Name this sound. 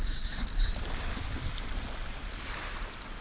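wind and water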